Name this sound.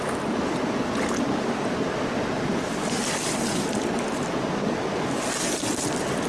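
water splashing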